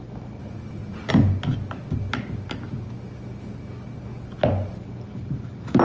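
Light clinks and knocks of a small bowl tapping against the rim of a mixing bowl as a raw egg is tipped out of it. The clearest clink comes about a second in, a few smaller ticks follow, and one more knock comes near the end.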